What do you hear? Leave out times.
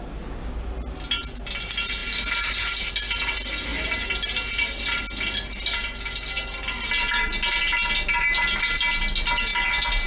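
Liquid poured from glasses into a wok on a gas stove.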